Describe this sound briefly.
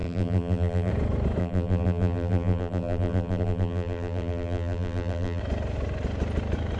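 Beta RR 300 single-cylinder two-stroke enduro motorcycle being ridden on a dirt trail, the engine running and changing revs with the throttle.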